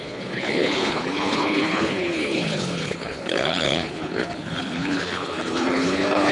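MX1-class motocross bike engines revving up and dropping off again and again as riders take the jumps, several bikes at once with their pitches overlapping.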